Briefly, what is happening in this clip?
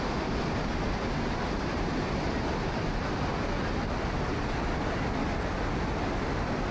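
Iguazu Falls: the steady, loud rush of a huge volume of water falling and churning, unbroken throughout.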